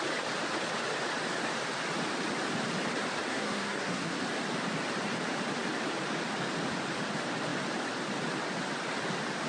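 Floodwater of a creek in flood rushing fast over and along an asphalt road, a steady unbroken sound of fast-moving water.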